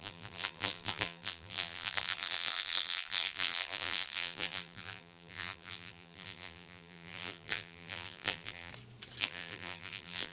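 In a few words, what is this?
trading cards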